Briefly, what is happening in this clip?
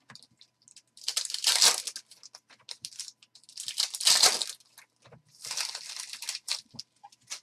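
Foil trading-card pack wrappers being torn open one after another.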